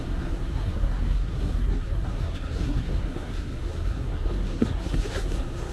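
Steady low rumble of outdoor street ambience, with a few faint short ticks about four and a half seconds in.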